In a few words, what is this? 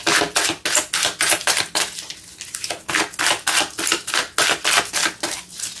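playing cards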